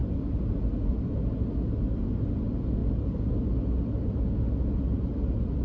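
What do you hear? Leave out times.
Steady road noise of a moving car heard from inside the cabin: a low rumble of tyres and engine.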